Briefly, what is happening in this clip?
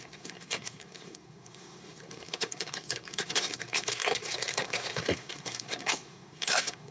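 Cardboard parcel being opened by hand: scissors working at the packing tape.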